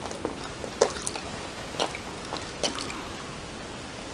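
A Kai Ken dog chewing, a few faint irregular crunching clicks of its jaws and mouth.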